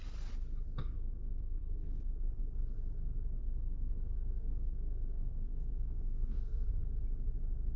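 Steady low rumble of a parked car's engine idling, heard from inside the cabin. A short hiss comes right at the start and another about seven and a half seconds in.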